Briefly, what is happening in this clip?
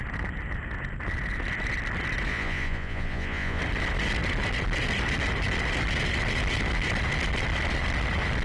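Motorcycle riding along, its single-cylinder engine running under steady wind rush on the bike-mounted camera's microphone.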